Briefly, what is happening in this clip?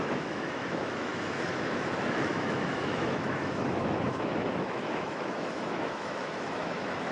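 Steady noise of diesel semi trucks running.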